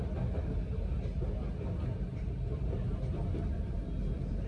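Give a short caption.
Cabin noise of a narrow-gauge Yokkaichi Asunarou Railway train car under way: a steady low rumble of wheels on rail and running gear.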